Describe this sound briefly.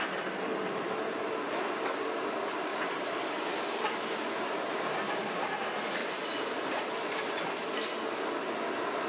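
KMC 400 high-reach demolition excavator (a converted Hitachi 350) working, its engine and hydraulics running steadily under a continuous clatter of concrete being broken and debris falling.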